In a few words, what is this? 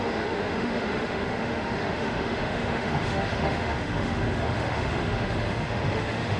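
freight train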